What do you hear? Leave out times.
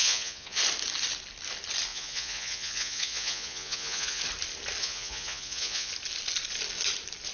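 Close, continuous crinkling and rustling of plastic and black nitrile gloves as gloved hands handle a tattoo machine, with a few sharper clicks and snaps along the way.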